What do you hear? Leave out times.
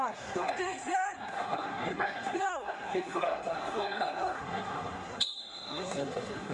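Rapid, overlapping squeaks of rubber-soled shoes on a gym floor and mat, over background voices in a large echoing gym.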